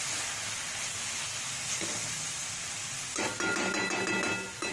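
Cabbage frying with a low sizzle in a metal kadhai. About three seconds in, a metal spatula starts scraping and knocking quickly against the pan as the cabbage is stirred, and the pan rings with each knock.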